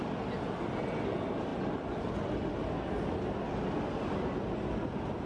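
Steady city street ambience in the rain: an even, loud rumble of traffic on wet roads mixed with the wash of rain, with no single event standing out.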